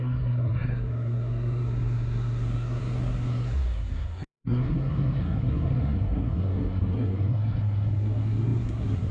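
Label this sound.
ATV engine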